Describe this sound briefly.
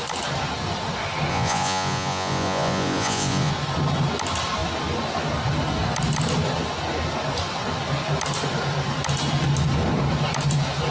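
Computer mouse clicking: about a dozen short, sharp clicks at irregular intervals, some in quick pairs like double-clicks, over a faint steady low hum.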